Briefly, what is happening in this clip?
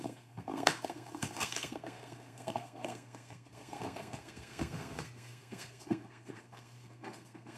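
Cardboard box and packaging being handled up close: irregular rustling and crinkling with many small knocks and scrapes as things inside are shifted about.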